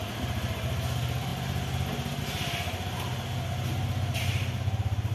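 Motorcycle engine running steadily at low revs, with an even, rapid putter.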